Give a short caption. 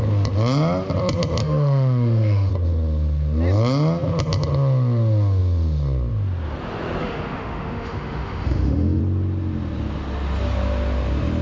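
Honda Brio's four-cylinder engine revved repeatedly through an Ironcrafts ProCircuit aftermarket muffler.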